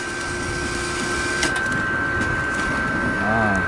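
Small electric blower fan of a portable fire pit running at full speed, a steady whir with a thin high whine, forcing air onto freshly lit wood for quick ignition. A few faint clicks come about one and a half seconds in.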